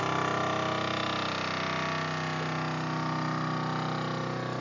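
Chamber vacuum sealer's pump motor running steadily, drawing the air out of the chamber during its automatic vacuum cycle.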